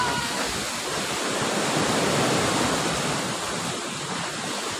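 Sea surf washing against a rocky shore, with wind on the microphone: a steady rushing noise.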